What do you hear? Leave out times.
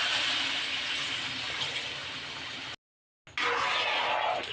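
Metal ladle scraping and stirring chicken pieces in thick masala in a steel kadai, in irregular bursts.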